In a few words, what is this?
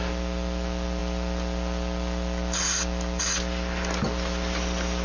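spray can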